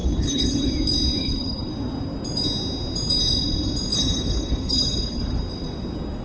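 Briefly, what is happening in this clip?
Wind chimes ringing at irregular moments, with high, overlapping tones over a low rumble.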